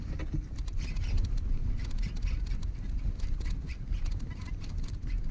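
Baitcasting reel being cranked and handled right beside the microphone: rapid, irregular clicking and ticking over a low rumble.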